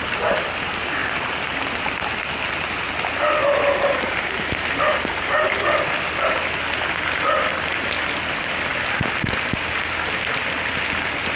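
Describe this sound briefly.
Steady rain falling, with drops pattering and ticking on the ground and nearby surfaces.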